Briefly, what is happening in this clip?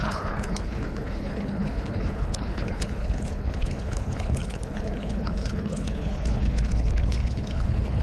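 Car driving: a steady low rumble of engine and road noise.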